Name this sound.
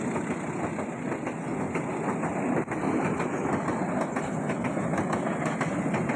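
train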